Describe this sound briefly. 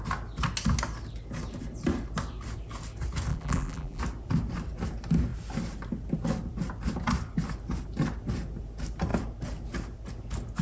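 Boiled cowpea leaves being pulled apart and spread by hand over a paper-lined metal baking tray.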